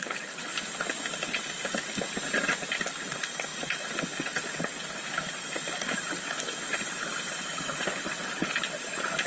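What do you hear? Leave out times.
Underwater ambience on a rocky reef: a steady crackle of many small, irregular clicks.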